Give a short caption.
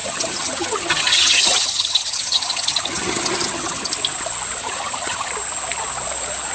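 Steady rush of a shallow stream.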